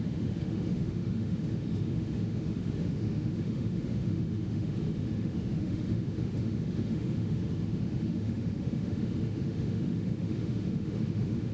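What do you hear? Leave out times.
Steady, loud low rumble inside the cabin of a Boeing 777-200 airliner climbing after takeoff: jet engine and airflow noise, even throughout with no change in pitch.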